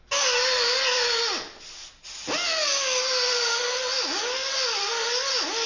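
Air-powered die grinder running in two bursts, a steady whine over a hiss of exhaust air. Its pitch dips as the bit bites into the cast bicycle lug, and it winds down at the end of each burst. It is grinding out the lug to get a slip fit on the tube.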